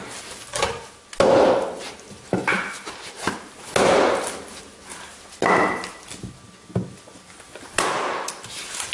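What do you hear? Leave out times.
A 1.25 lb fiberglass-handled hatchet head striking and splitting a piece of fresh-cut cherry on a chopping block.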